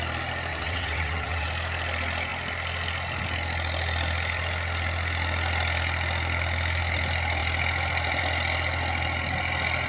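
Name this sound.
tractor engine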